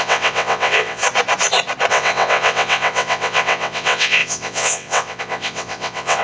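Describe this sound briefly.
Spirit box sweeping through radio stations.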